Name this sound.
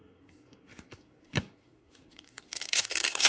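foil wrapper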